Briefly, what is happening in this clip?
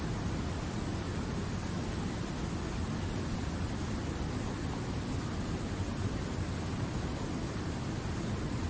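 Mountain river rushing over boulders in whitewater rapids: a steady, unbroken roar of churning water.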